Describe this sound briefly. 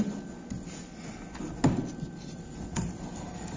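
Kitchen knife cutting a peeled carrot on a plastic cutting board: irregular knocks of the blade through the carrot onto the board.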